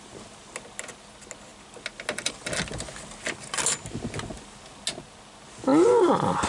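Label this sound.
dashboard switch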